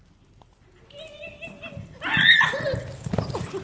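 Pony neighing about a second in, then a loud cry, then its hooves thudding on the arena's sand as it runs.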